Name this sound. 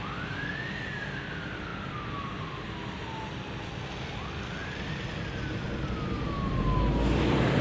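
siren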